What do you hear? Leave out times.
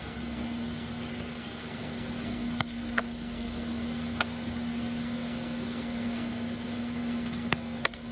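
A steady mechanical hum at a single pitch.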